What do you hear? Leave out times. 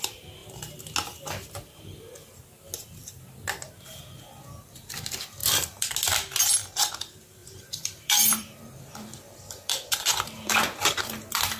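A metal pry tool clicking, tapping and scraping against a Micromax Q301 smartphone's plastic frame and loose metal shield plates as the phone is taken apart, in irregular sharp clicks throughout.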